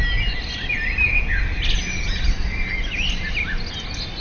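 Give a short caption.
Many birds chirping and calling in quick, overlapping phrases.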